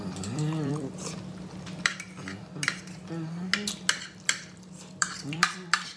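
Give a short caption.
Forks and knives clicking and scraping against china dinner plates as two people eat.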